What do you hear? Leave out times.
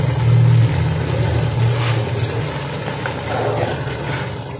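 Steady low rumble with a watery hiss from a large pot of rice cooking on the stove, its water almost boiled off so the rice has come up to the surface.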